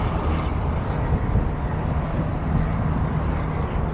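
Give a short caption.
Turbocharged 2013 Scion FR-S's flat-four engine idling steadily through a custom titanium center-exit exhaust, heard close to the tailpipe as an even, low drone.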